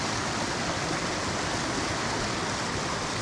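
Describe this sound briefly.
Small waterfall on a creek.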